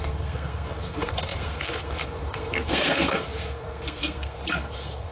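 Scattered clicks, knocks and rustles of hands handling parts of a forklift, the loudest a short clattering cluster about two and a half seconds in, over a faint steady low hum.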